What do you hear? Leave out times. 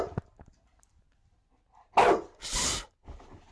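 Wind buffeting the microphone over surf.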